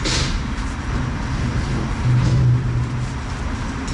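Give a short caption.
A vehicle engine idling steadily.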